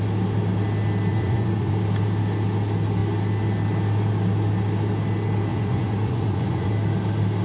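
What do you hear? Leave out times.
Helicopter cabin noise: the steady drone of the engine and rotor, with a strong low hum.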